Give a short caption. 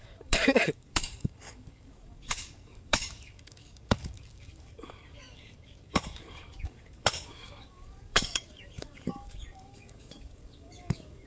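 A hatchet chopping into a bamboo root clump in separate hard knocks, splitting the wood.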